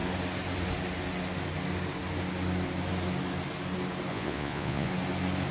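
Steady hum and whir of air-conditioner units and electric fans running in a large hall, with a low drone under an even rushing noise.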